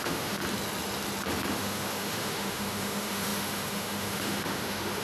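Rice and vegetables sizzling steadily in a hot frying pan as they are stirred with a spatula, with a few light taps and scrapes of the spatula against the pan.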